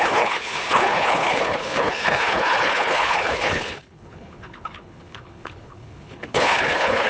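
Power tool cutting through a sheet-metal door panel, a loud steady grinding noise. It stops about four seconds in and starts again about two and a half seconds later.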